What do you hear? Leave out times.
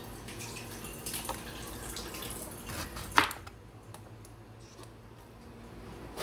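Chef's knife cutting an eggplant into cubes on a wooden cutting board.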